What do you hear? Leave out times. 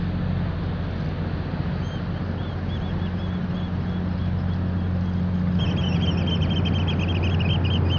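Canoe paddling: irregular paddle strokes splashing and dripping, with a few sharp knocks of the paddle on the hull.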